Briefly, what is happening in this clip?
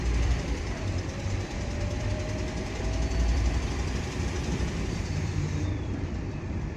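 Scania K230UB Omnilink bus heard from inside the saloon: the diesel engine and ZF automatic gearbox pull the bus away and accelerate.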